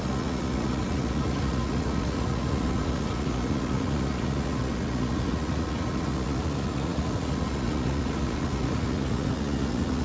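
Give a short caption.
Heavy truck engine running steadily under load as the truck climbs a steep mountain road.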